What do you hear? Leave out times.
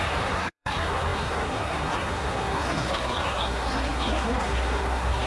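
Outdoor ambience.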